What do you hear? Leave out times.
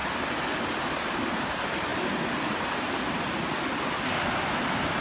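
Ocean surf breaking and washing in over the shallows: a steady rush of whitewater with no single crash standing out.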